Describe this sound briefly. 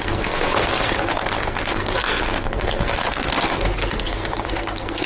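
Plastic fish shipping bag crinkling as it is handled and emptied into a plastic bucket of water, with water pouring and sloshing in irregular bursts.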